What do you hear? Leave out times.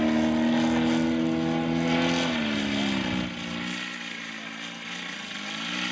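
Engine of a large-scale model Fokker Eindecker in flight, a Valach VM120B2 turning a Fiala 30x12 propeller. The engine holds a steady note.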